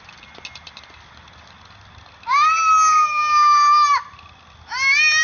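A young child squealing twice in high-pitched cries: the first is held steady for nearly two seconds about halfway through, the second is shorter, rising then falling in pitch, near the end.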